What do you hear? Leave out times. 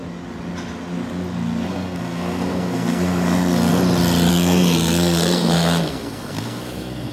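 A small speedboat's engine running at speed as the boat races past, growing louder to a peak with the rush of its spray.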